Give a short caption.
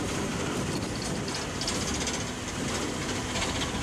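Coal hopper cars rolling steadily past at close range: a continuous rumble of steel wheels on rail, with the clickety-clack of wheels passing over rail joints.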